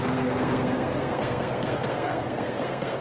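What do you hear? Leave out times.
Loaded freight train passing close by. The diesel locomotive's engine hum comes first.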